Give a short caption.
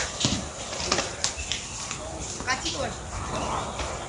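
Bird calls outdoors.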